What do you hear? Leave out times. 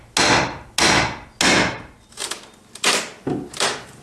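Hammer striking a steel pry bar driven into plywood siding.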